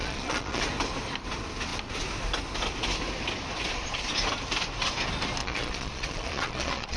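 Train running: a steady rumble with irregular clicks and clatter of the wheels on the rails.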